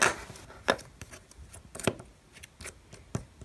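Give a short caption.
White plastic EarPods storage case clicking and knocking as it is handled and set down on a wooden table, with light rustling.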